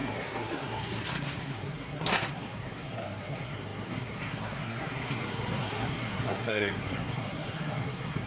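Street traffic with engines running steadily, under nearby voices, and a sharp click or knock about two seconds in.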